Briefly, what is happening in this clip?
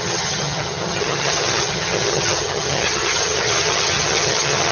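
Wind buffeting the microphone and sea water rushing past a moving boat.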